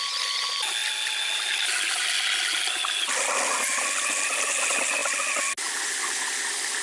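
Handheld belt sander grinding against a spinning plywood drum shell on a drill-powered lathe, a steady hiss with a thin whine. The sound cuts off sharply about six seconds in and is replaced by a similar, slightly quieter hiss of sandpaper rubbing on the turning wood.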